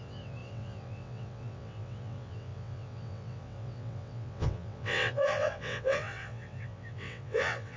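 A woman's uncontrollable laughter. It starts as a thin, high, wavering squeal held for about four seconds. After a sharp click midway come loud bursts of laughter about five seconds in and again near the end.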